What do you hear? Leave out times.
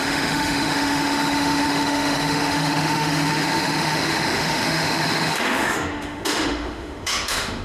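Old geared elevator hoist machine starting and running: two sharp clacks.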